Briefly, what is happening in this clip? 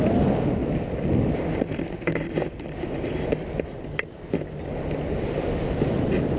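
Airflow of a paraglider in flight buffeting a pole-mounted camera's microphone.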